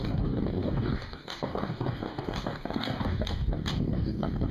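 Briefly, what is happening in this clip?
Paintball markers firing: scattered sharp pops and short quick strings of shots during a speedball game, over a steady rush of background noise.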